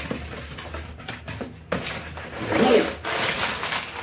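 Cardboard packaging being torn open and rubbed, with a tripod in a soft nylon case dragged out of the box. The scraping and tearing is loudest about three seconds in.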